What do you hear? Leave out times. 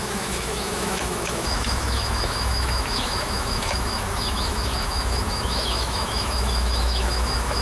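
Honeybees buzzing steadily around the entrance of a Warré hive as they fly in and out, with a high, rapidly pulsed chirping trill sounding off and on over the buzz.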